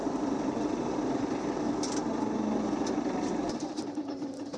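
Cabin noise inside a BTZ-5276-04 trolleybus under way: a steady hum from the electric drive over road and tyre noise, with a few short clicks, growing quieter about four seconds in.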